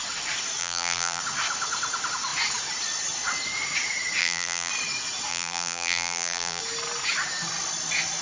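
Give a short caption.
Birds chirping over a steady, high insect-like buzz.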